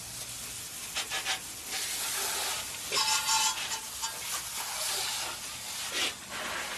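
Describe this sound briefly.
A jet of water from a hose spray wand hissing and splattering against a bare brake rotor and the inside of the wheel well, with louder surges as the spray moves.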